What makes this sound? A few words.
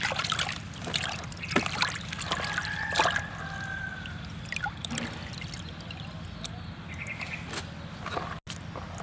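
washing water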